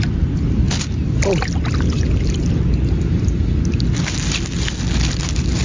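Wind buffeting the microphone in a steady low rumble, with rustles and wet squelching steps through flooded grass and mud. A few sharp rustles or clicks come about a second in and again after four seconds.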